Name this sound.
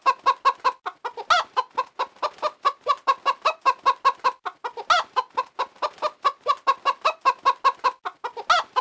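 chicken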